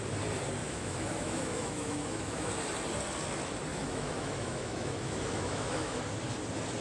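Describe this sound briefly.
Dirt late model race cars' V8 engines running hard around a dirt oval, with several cars passing at once. The engine noise is loud and steady and never lets up.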